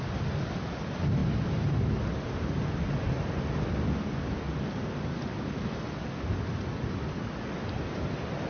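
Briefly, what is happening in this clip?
Hail and rain drumming on a yurt's fabric roof in a hailstorm.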